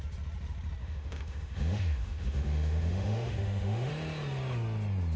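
Suzuki Hayabusa's inline-four through a Yoshimura exhaust, idling steadily, then revving up and down several times from about one and a half seconds in as the bike pulls away, settling to a steadier note near the end.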